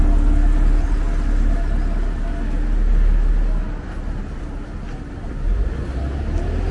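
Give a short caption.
City street traffic.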